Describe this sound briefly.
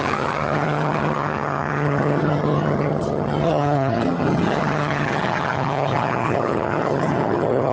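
Unlimited-class piston-engine racing planes going low and fast past the crowd, three passes in turn. Each engine note drops sharply in pitch as the plane goes by.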